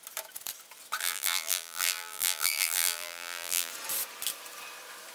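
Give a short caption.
Hand tools and metal parts clinking and clanking against a riding mower's steel frame and transaxle while the transmission is bolted back in: a run of short, sharp clicks and rattles, with denser bunches of rapid clicking.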